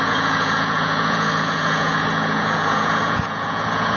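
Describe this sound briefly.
Tractor engine running steadily as it tows an orchard sprayer, with a steady rushing noise over the engine note.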